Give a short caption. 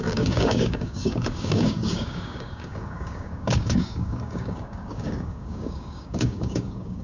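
Scattered soft knocks and rustles of a phone being handled and shifted inside a truck cab, about six separate bumps, over a faint low rumble of wind outside.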